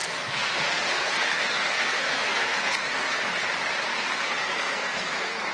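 Assembly audience applauding steadily, easing off a little near the end.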